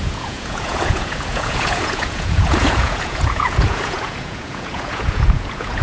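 Wind blowing over a reed marsh: a steady rushing hiss, with gusts buffeting the microphone in a few low thumps near the end.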